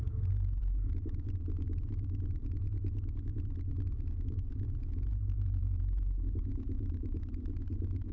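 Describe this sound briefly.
Jet ski engine running steadily under way, a muffled low rumble with little change in pitch.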